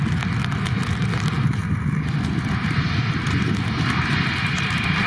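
Airbus A320 jet engines running as the airliner rolls fast along a wet runway, a steady rumble under a rushing noise. About four seconds in, a high whine swells and the sound grows louder.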